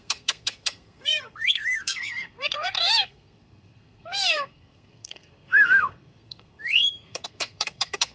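Indian ringneck parakeet calling in a string of arched, meow-like cries that imitate a cat, mixed with rising and falling whistles. Runs of quick, sharp clicks come near the start and again over the last two seconds or so.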